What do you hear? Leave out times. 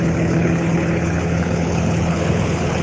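Diesel tractor engines running steadily under load as one tractor tows another out of the mud on a chain.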